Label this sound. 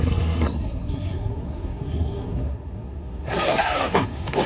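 pouring liquid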